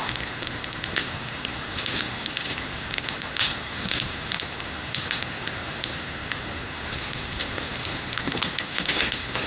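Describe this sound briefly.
Small wood campfire crackling, with sharp irregular pops.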